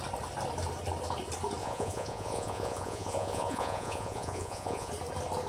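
Zen-stones two-tier fountain with its small electric pump circulating water: a steady splashing trickle with small drips. The reservoir is only about a third full, just enough for the pump to reach.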